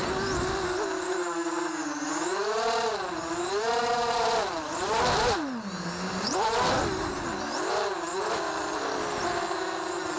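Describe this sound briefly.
Racing quadcopter's four Cobra 2204 1960kv brushless motors spinning 6x4.5 Thug props on 3S, driven by DAL RC 12A ESCs being stress-tested on the larger props.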